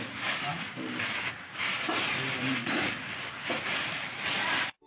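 Clear plastic bag crinkling and rustling as a hand packs cut beef into it, with a few sharp clicks, cutting off suddenly near the end.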